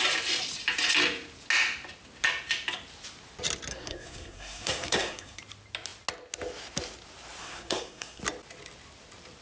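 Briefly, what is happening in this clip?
Hands and tools working on the metal parts of an old Soviet motorcycle being taken apart: scattered metallic clicks and clinks, with short stretches of scraping and rubbing as parts are twisted and pulled loose.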